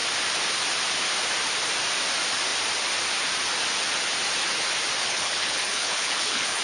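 Steady, unchanging hiss of static, strongest in the high range, with no other sound standing out.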